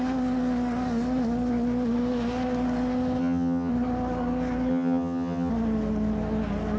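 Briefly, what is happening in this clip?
Ford Fiesta rally car's engine held at high, steady revs as the car slides sideways across loose dirt.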